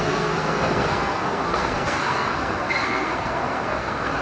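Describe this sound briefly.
Street traffic.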